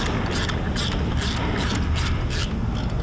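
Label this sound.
ratchet wrench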